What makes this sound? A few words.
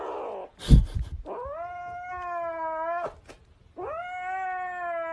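kitten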